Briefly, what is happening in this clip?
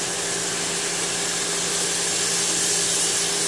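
Air-fed gravity-cup paint spray gun hissing as it sprays paint onto a car body panel.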